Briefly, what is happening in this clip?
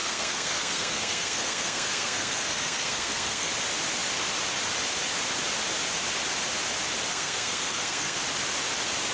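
Airflow rushing over a camera mounted on the wing of an L-39 Albatros jet in flight: a steady, loud hiss that does not change.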